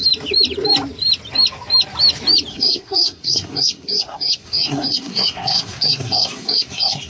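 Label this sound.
chick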